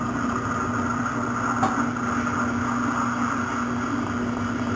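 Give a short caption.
A kart tire-cutting machine runs with a steady hum, its motor spinning a Burris 33A dirt-kart tire on the arbor.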